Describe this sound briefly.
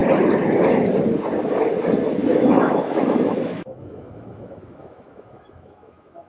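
Jet airliner passing low overhead.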